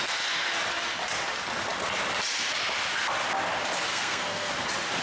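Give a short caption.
Ice hockey play: skates scraping the ice, with sticks clacking and the puck and players knocking against the boards and glass in sharp, irregular hits.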